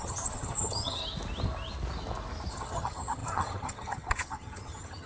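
A Greater Swiss Mountain Dog panting while footsteps scuff and crunch on a sandy forest path. A bird gives a few quick falling chirps about a second in.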